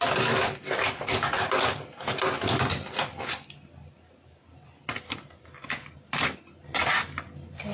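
Cooked crab pieces in their hard shells being moved and set down in a ceramic serving dish: a run of knocks and scrapes, a short pause, then several sharp separate clicks of shell against the dish.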